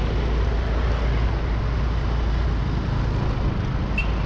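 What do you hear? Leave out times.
Dense city road traffic: a steady rumble of engines and tyres.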